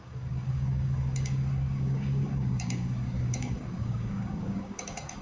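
Computer mouse button clicks, each a quick press-and-release pair, about five times with a run of three near the end. A low steady hum sits underneath from about half a second in until near the end.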